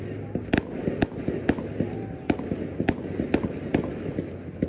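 Fireworks display going off: an irregular run of sharp bangs and pops, about two a second.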